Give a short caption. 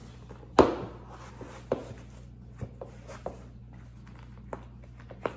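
Handling a pair of black boots on a floor.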